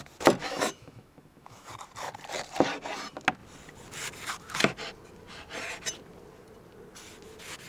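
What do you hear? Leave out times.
Knife cutting bell peppers on a wooden cutting board: short runs of quick knocks of the blade on the board, with pauses between them.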